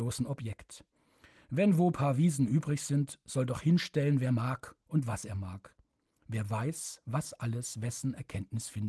Produktion: Deutschlandradio Kultur/Norddeutscher Rundfunk 2009